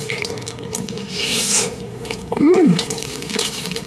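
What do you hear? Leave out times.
Eating sounds at close range: biting and chewing on pork ribs, with small crunches, wet clicks and the crinkle of disposable plastic gloves.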